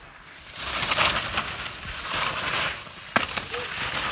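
Skis sliding and scraping over chopped-up snow: a hissing slide that swells twice, with a sharp click about three and a half seconds in.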